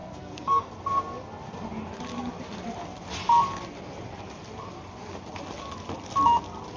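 Supermarket checkout register beeping as items are scanned: short single beeps about half a second in, then two-note beeps around the middle and near the end, over steady store background noise.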